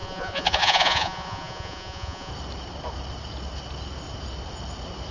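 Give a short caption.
A flock of sandhill cranes giving their rattling, trumpeting calls.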